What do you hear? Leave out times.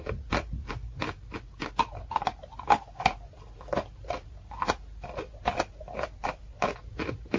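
Close-miked biting and chewing of chunks of natural chalk.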